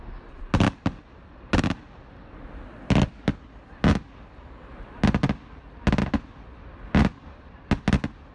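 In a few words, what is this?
fireworks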